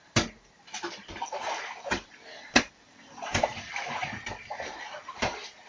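Water splashing and sloshing in an above-ground pool as children move through it, broken by several sharp slaps.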